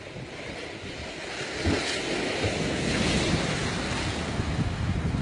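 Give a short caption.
Sea surf washing against a rocky shore, with wind buffeting the microphone.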